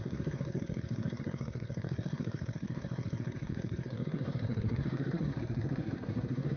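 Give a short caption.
Retrofit 10 hp Tecumseh single-cylinder engine on a BCS two-wheel tractor, running steadily in neutral at part throttle just after being started.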